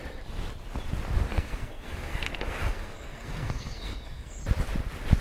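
Footsteps of a person walking up a woodland path: irregular soft thuds, a little louder near the end.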